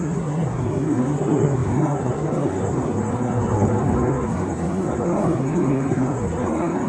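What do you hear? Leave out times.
Airplane passing overhead.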